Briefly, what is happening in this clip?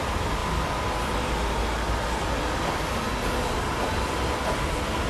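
A loud, steady wash of noise from many video soundtracks playing at once and blending together, with no single sound standing out; a faint steady tone sits in the mix.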